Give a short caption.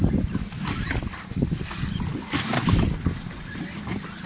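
Wind buffeting the microphone in irregular gusts over the splash and slap of choppy water, heard from a small boat.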